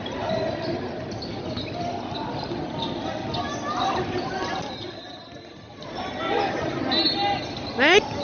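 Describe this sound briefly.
Basketball bouncing on a hardwood gym floor during play, with spectators talking and calling out, all echoing in a large gym.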